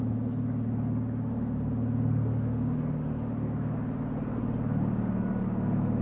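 An engine running steadily, a low even hum that does not change.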